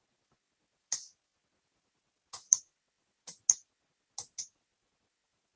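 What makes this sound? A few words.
computer keyboard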